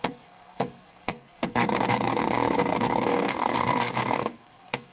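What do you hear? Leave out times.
Dremel rotary tool that no longer starts on its own, its motor catching and running briefly when the shaft is spun by hand. A few clicks come first.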